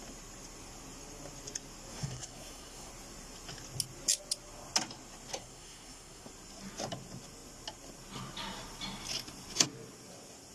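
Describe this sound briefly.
Scattered small metallic clicks and clinks of pliers working a hose clamp as the power-steering return hose is refitted to the fluid reservoir.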